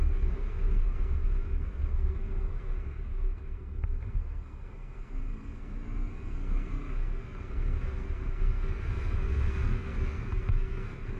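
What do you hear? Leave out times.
Kawasaki KLR 650's single-cylinder engine running steadily under way on a dirt road, with low rumble of wind on the helmet-mounted microphone; it gets gradually louder as the bike picks up speed.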